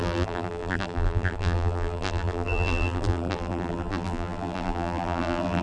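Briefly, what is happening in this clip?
Ride on a Segway Ninebot Max electric scooter.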